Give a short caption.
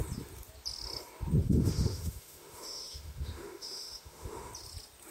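Footsteps and rustling of someone walking through grass and scrub, heard as soft irregular thuds.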